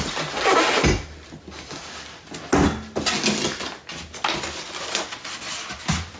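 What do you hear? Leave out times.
A cardboard box being handled and unpacked on a wooden desk: rustling and scraping, with a few knocks against the wood.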